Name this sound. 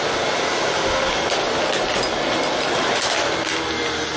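room noise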